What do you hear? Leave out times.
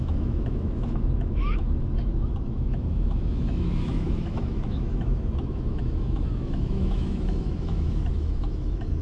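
Steady low rumble of car engine and tyre noise heard inside the cabin while driving.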